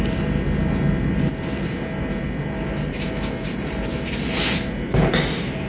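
Plastic iodised-salt container shaken over a halved passion fruit, with a light scratchy rattle of salt and handling, then a brief hiss and one sharp knock a little over four and a half seconds in as the container is set down.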